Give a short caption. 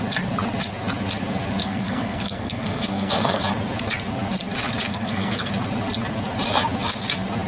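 Clam shells clicking and clinking against one another and the metal bowl as steamed clams are picked up and eaten, with wet mouth sounds of sucking and chewing the clam meat. Many short sharp clicks come irregularly throughout.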